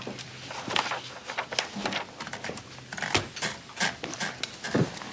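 Irregular clicks and clacks of a manual typewriter as a sheet of paper is wound in around the platen, with a couple of heavier knocks.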